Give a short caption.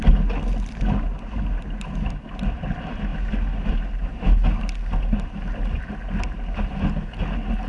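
Wind buffeting the microphone of a bow-mounted camera on a small sailing dinghy, heavy and gusting, with the hull splashing and slapping through choppy water and occasional sharp knocks.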